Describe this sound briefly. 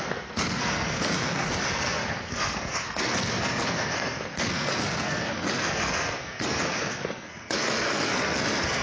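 Aerial fireworks shells bursting one after another, loud and nearly continuous.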